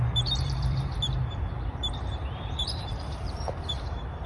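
Small birds chirping: one short high chirp repeats about once a second, with a few other higher calls among it, over a low steady rumble.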